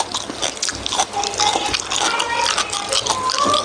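Close-up wet chewing of soft steamed pork skin: a quick run of moist clicks and smacks from the mouth.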